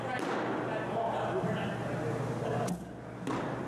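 Baseball pitches smacking into a catcher's leather mitt: one sharp knock about half a second in, then two close together around three seconds in, among faint voices.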